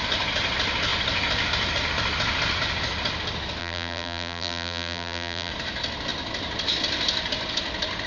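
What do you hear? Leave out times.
Diesel locomotive running as it slowly moves a cut of tank cars along the track: a steady rumble that swells and fades several times.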